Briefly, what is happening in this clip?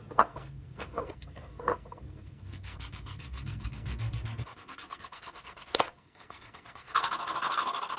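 Small steel revolver parts click as they are set down and handled on a table.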